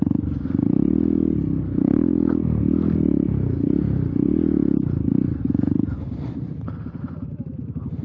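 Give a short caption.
Hero Xpulse 200's single-cylinder four-stroke engine revving in repeated short bursts on and off the throttle at low speed on a rough dirt trail, with occasional clatters and scrapes.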